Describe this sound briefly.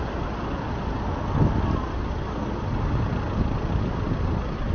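City street traffic.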